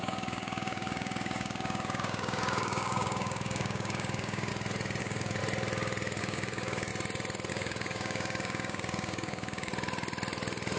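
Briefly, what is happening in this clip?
VST Shakti 130 DI power tiller's single-cylinder diesel engine running steadily under load while it tills between crop rows.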